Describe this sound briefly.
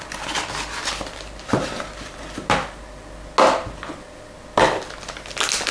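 Crinkling and rustling of a Raspberry Pi 2's packaging being opened by hand, its cardboard box and its metallic anti-static bag, with a few sharp clicks.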